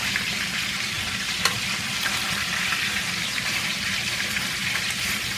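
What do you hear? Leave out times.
Fish pieces frying in oil in a nonstick pan: a steady sizzle.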